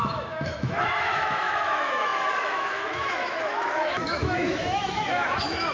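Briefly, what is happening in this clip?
Live game sound in a large gym: a basketball bouncing repeatedly on a hardwood court, with players' voices calling out over it.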